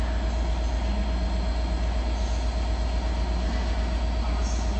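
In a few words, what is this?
diesel locomotive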